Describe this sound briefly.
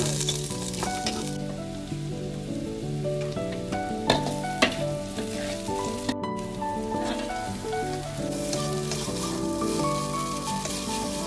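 Shallots, garlic and carrot strips sizzling in hot oil in a wok, with a metal spatula stirring and scraping against the pan in short ticks.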